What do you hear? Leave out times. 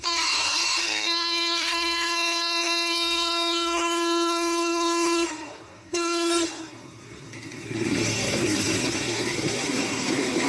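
Hyundai Rotem diesel-electric locomotive sounding its horn.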